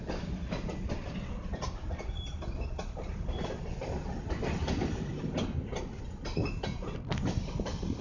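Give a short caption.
Freight train of covered hopper cars rolling past, a steady rumble of steel wheels on rail broken by repeated clacks and clicks as the wheels pass over the track.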